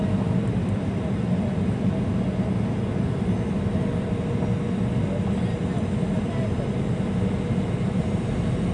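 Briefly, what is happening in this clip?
Jet airliner cabin noise in flight: a steady, even hum of engines and airflow heard from inside the cabin, with a faint steady whine over it.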